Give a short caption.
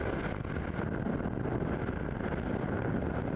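Steady rush of freefall wind buffeting a helmet-mounted camera's microphone, with no other sound standing out.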